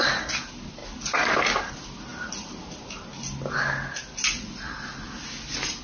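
Rustling and handling of a cardboard toy box and its contents, in a few short bursts with the loudest about a second in, and a small click later on.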